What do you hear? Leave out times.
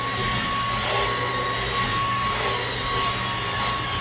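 Dyson Outsize cordless stick vacuum running steadily as it is pushed over fabric sofa cushions. It makes a steady rushing of air with a high, even whine.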